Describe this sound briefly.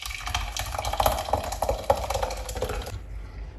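Bosch food processor's blender jug puréeing cooked peas into soup.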